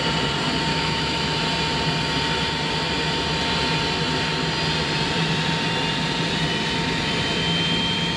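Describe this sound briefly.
McDonnell Douglas MD-88's rear-mounted Pratt & Whitney JT8D turbofans heard from inside the cabin: a steady drone under a high whine.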